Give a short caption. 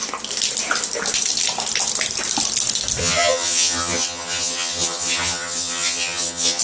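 Liquid splashing steadily onto a wooden floor: a continuous hissing spatter with many small splashes.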